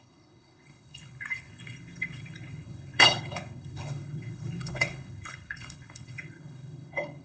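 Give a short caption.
Water dripping and trickling from freshly washed chhena (milk curds) through a muslin cloth in a strainer.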